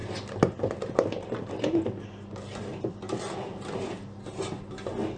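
Spatula scraping and knocking against a stainless steel mixing bowl as cake batter is stirred by hand, with scattered sharp clicks and short scrapes. The last of the flour is being worked into the creamed mixture.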